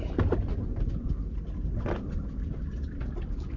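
Steady low rumble of a fishing boat at sea, with a few short sharp clicks or knocks from tackle on board.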